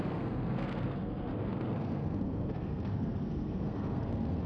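Loud, steady low rumble of two high-rise towers collapsing in a controlled demolition implosion.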